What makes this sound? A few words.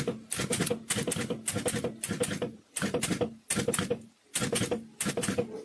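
spot welder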